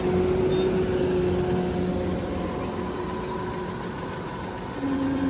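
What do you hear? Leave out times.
Kubota DC-93 combine harvester running steadily under load as it cuts and threshes rice, its engine note shifting now and then.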